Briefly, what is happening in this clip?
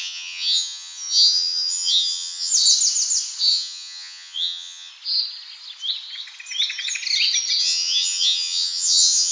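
Small birds chirping and trilling in quick, high calls.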